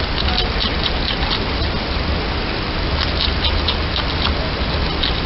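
European hedgehog chewing and crunching food, a run of small sharp clicks in short bursts.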